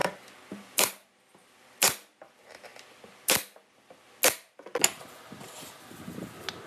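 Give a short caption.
Pneumatic brad nailer firing into wooden boards, a sharp snap with each brad driven.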